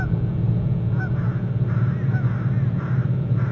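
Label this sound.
bird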